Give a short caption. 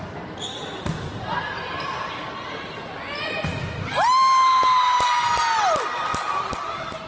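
Volleyball rallies in a gymnasium: the ball thudding off players' arms and hands again and again, with players' and spectators' voices and shouts.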